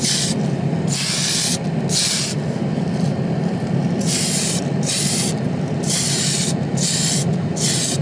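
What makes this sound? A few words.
spray paint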